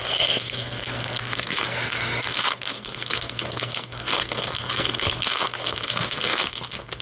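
Foil wrapper of a baseball card pack crinkling and tearing as it is opened by hand: a dense run of sharp, irregular crackles.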